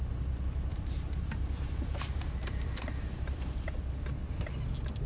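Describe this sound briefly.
Steady low rumble of a car driving, heard from inside the cabin.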